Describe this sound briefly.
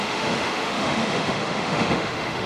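A freight train made up of an EF65 electric locomotive and a new Yokohama Municipal Subway 10000-series car passes through the station without stopping.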